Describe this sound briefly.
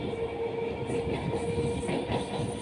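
Loud, steady rumble and rattle of a moving train on the rails, heard from a passenger coach while a freight train of covered wagons passes on the next track. A steady tone is held throughout.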